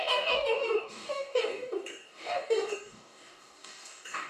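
Girls laughing in several short bursts that tail off after about three seconds, with one more brief laugh near the end.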